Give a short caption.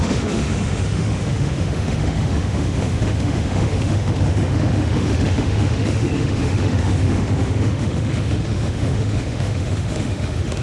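A procession of motorcycles riding slowly past, many engines running together in a loud, steady low drone.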